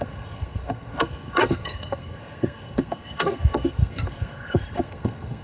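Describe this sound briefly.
Steel claw bar prying nails out of old treated-timber posts: irregular sharp clinks and knocks of metal on nail and wood, a handful of them.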